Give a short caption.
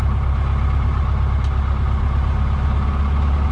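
Cessna 150's four-cylinder Continental O-200 engine and propeller running at low power, heard from inside the cabin.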